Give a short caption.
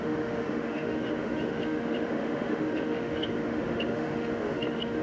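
A young, partly feathered chick peeping.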